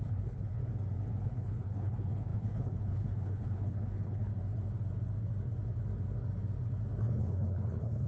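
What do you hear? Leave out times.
Naturally aspirated Hemi V8 of a long-bed RAM pickup idling at the drag strip starting line.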